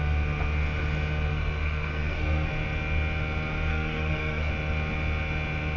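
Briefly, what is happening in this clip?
A steady mechanical drone: a constant low hum with a thin, unchanging high whine over it.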